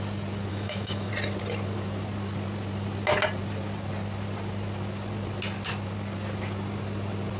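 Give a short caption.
A metal spoon clinking against a small aluminium frying pan while stirring ground coriander into garlic frying in oil.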